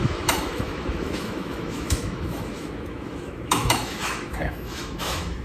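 Emerson Stratojet ceiling fan running, a steady rush of air with a low rumble that fades as the blades slow down. A few light, irregular ticks sound over it.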